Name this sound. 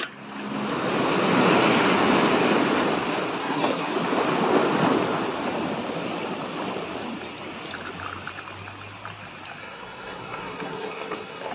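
pouring coffee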